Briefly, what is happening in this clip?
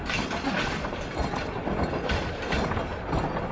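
Wooden hacienda rail cart rolling along old narrow-gauge track, its wheels and frame clattering and knocking over the rails.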